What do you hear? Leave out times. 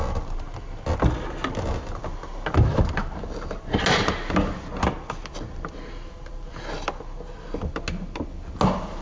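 A steam cleaner's clear plastic filter bowl and its side clips being handled and fitted back into the machine: scattered light plastic clicks and knocks.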